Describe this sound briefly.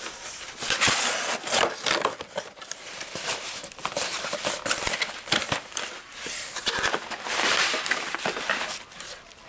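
Packing tape and plastic wrap on a cardboard box being slit with a knife and torn off, and the cardboard flaps pulled open, in irregular bursts of tearing, crinkling and sharp clicks.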